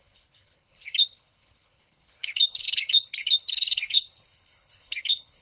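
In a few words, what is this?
songbird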